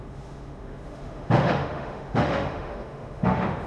Lisbon, Travessa do Forno do Torel - street ambience
noon break is over, nearby contruction work starts, echoes of tools and voices, street and station ambience